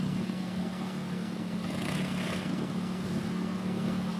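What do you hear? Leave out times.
ATV engine running under throttle as a quad bogged down in deep mud spins its wheels.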